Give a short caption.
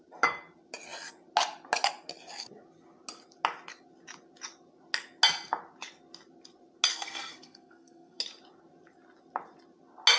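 A run of sharp clicks and knocks.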